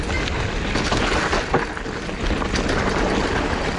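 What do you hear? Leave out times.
Wind buffeting the bike-mounted camera's microphone and mountain bike tyres rolling over a dirt singletrack, with scattered knocks and rattles from bumps in the trail.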